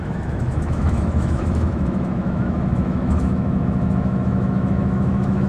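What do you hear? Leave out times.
Mercedes-Benz CapaCity articulated bus under way, its OM 457 hLA six-cylinder diesel running and changing pitch as the bus speeds up and slows, with a whine rising and falling above it from its noisy ZF Ecomat 6 HP 602 C automatic gearbox.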